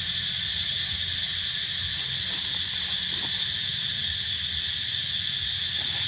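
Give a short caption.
Steady high-pitched insect drone, with a low rumble underneath and a few faint clicks.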